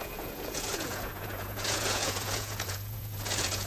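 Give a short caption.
Domestic pigeons cooing.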